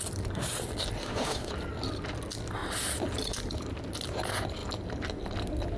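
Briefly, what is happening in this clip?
Close-miked eating: chewing mouthfuls of spicy Korean instant noodles, with wet mouth clicks and smacks throughout.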